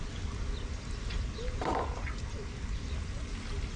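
Rice and water pouring from a large metal pot into a plastic basin. About two seconds in there is a single sharp metallic clank that rings briefly.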